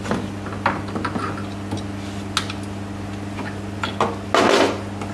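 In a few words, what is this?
caliper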